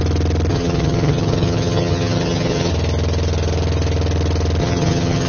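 Outrigger fishing boat's small engine running steadily at trolling speed, a loud, even drone.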